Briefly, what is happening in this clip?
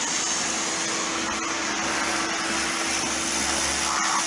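Kärcher high-pressure washer running: its motor-driven pump hums steadily under the hiss of the water jet blasting dirt off a concrete wall.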